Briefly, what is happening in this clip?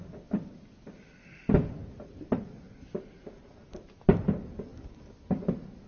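Aerial firework shells bursting in a steady barrage.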